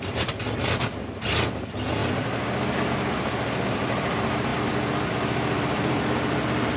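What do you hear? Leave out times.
Dodge W300 dump truck's carbureted gasoline engine running, just after a clog and stuck float were cleared from its carburetor.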